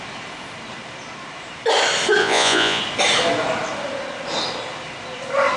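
A person coughing several times in quick succession about two seconds in. Near the end a rooster starts crowing.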